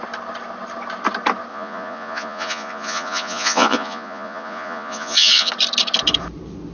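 Scattered clicks, light knocks and rustles of items being handled and set into a wire pet cage, with a louder burst of rustling and scraping about five seconds in. A faint steady hum underneath stops abruptly about six seconds in.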